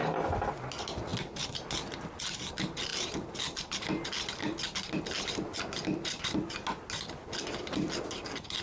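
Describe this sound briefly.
Hand tools clinking, knocking and scraping against a Sentinel steam waggon valve body held in a vice, working the old gland packing out.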